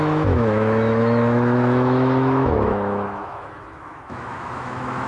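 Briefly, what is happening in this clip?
BMW M3's twin-turbo inline-six accelerating hard.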